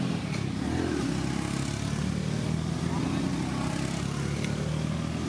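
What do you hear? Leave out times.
An engine running steadily, with people's voices mixed in.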